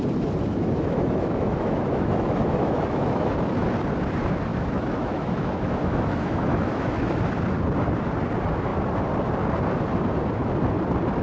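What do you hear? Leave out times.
Wind rushing over the microphone of a moving car, mixed with tyre noise on a wet road.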